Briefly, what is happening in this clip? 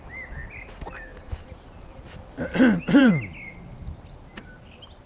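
Birds chirping over a steady outdoor background.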